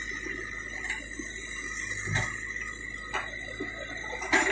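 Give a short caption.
Case 770EX backhoe loader digging with its rear bucket: a steady machine noise with a constant high whine, and a few sharp knocks as the bucket bites into and scrapes the soil.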